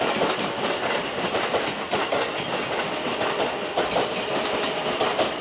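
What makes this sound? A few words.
electric train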